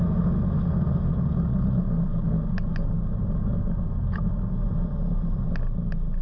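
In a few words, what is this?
ATV engine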